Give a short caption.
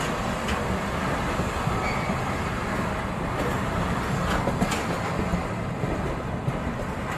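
Passenger train coaches rolling past close by: a steady rumble of wheels on the rails with a few sharp clacks.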